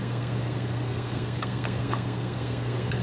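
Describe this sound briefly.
Steady low mechanical hum of background machinery.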